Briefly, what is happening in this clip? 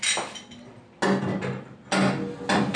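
Kitchen clatter of metal pots and stove parts being handled during cleaning: a series of separate clanks and knocks, some with a short ring.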